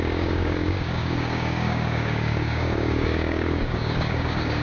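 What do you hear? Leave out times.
Motorcycle engine running while riding.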